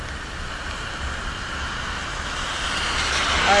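Passing vehicles' tyres hissing on a rain-soaked road, the hiss building near the end as a pickup truck comes close.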